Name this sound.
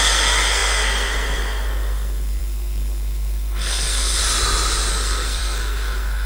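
breathing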